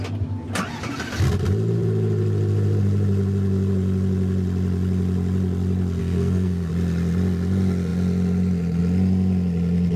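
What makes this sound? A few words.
car engine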